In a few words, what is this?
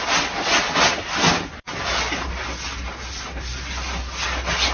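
hair clippers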